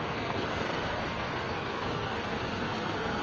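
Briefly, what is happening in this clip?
Mercedes-Benz Unimog U5023 truck's diesel engine running steadily as it crawls through deep mud.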